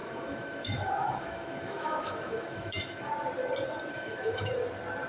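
A metal slotted skimmer clinking against a frying pan as cabbage pakoras are lifted out of the hot oil. Two sharper clinks, about half a second in and about two and a half seconds in, are followed by lighter taps, over faint frying of the oil.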